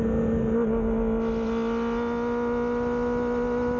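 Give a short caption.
Kawasaki ZX25R's 250 cc inline-four engine running at high revs, its pitch rising slowly and steadily as the bike pulls out of a corner.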